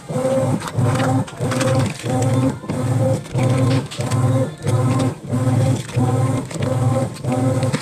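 Top-loading washing machine agitating a sudsy load: the motor hums in even strokes about twice a second. Water sloshes and splashes as hands work the wet clothes.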